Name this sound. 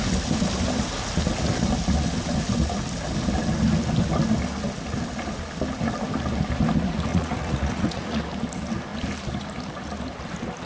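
running water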